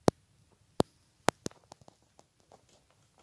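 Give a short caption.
A run of sharp, irregular clicks and knocks, about a dozen.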